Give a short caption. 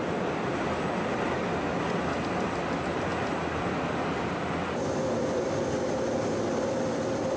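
Steady in-flight noise of a KC-135 Stratotanker heard from inside: its jet engines and the rush of air, a broad even noise.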